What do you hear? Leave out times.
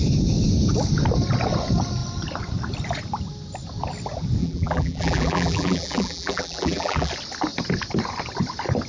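Kayak being paddled: paddle blades dipping and splashing, with water washing along the hull close to the microphone.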